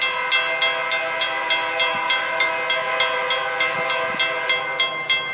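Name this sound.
crossing bell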